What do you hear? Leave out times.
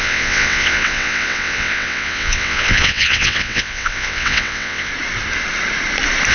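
Whitewater rapids rushing around a kayak, with paddle strokes and waves splashing over the bow.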